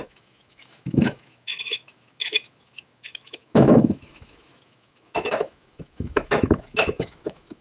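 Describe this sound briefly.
Metal lathe parts handled and fitted by hand: the steel back-gear shaft with its gears set into the cast-iron headstock, making scattered clinks, rattles and a few sharper knocks as the pieces meet and are set down.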